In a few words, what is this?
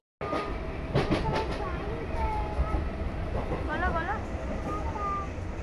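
train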